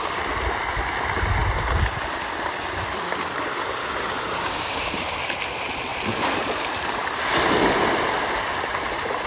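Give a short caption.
A dense school of farmed fish thrashing and splashing at the pond surface in a feeding frenzy, a continuous churning of water with a louder burst of splashing late on.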